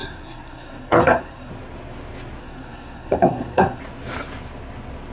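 Dishes and kitchenware being set down and moved on a kitchen counter: a light ringing clink at the start, a double knock about a second in, two more knocks a little after three seconds, and a soft thump near the end.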